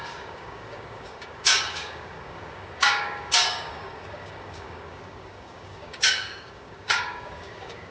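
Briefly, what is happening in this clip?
About nine sharp strikes at uneven intervals, each ringing briefly before it dies away, over a steady low hum.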